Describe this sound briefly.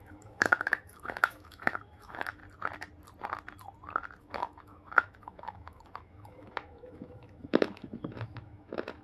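Close-miked crunching and chewing of hard, chalky pink dry bars: crisp snaps as pieces are bitten off.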